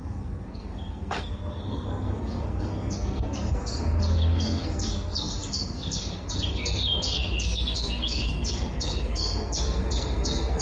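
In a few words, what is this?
bird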